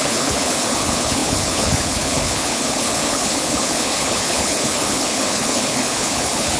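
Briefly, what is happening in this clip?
Waterfall plunging into a pool: a steady rushing roar of falling water.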